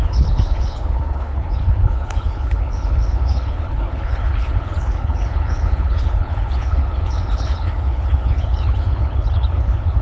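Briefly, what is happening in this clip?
Wind rumbling on the microphone with birds chirping, while a freight train approaches faintly in the distance.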